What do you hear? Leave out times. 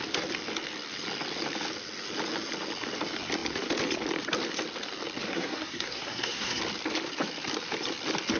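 Mountain bike riding down a rocky, rooty enduro trail. Tyre noise and the rattle of chain and frame run on without a break, with many small knocks as the wheels hit rocks and roots.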